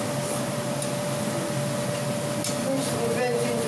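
Steady hum and background noise of a working chainmaker's forge, with a couple of light metal clinks and faint voices near the end.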